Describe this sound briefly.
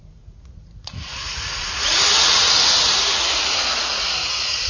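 Corded electric drill boring a pilot hole into a wooden block.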